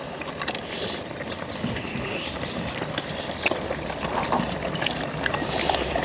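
Eating sounds at a shared meal of pork bone stew: chewing and sucking meat off the bones, with many short clicks of metal spoons and tongs against stainless steel bowls. A low steady rumble comes in about two thirds of the way through.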